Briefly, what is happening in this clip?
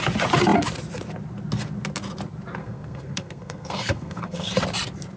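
Paperback books and cardboard packaging being handled and unpacked: several bursts of rustling, sliding and crinkling paper and card, with light taps in between.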